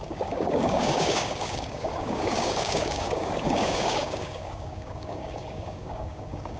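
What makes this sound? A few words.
kayak paddle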